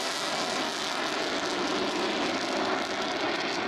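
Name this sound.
jet bomber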